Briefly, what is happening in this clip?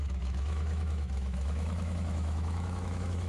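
Road vehicle engine running with a steady low drone.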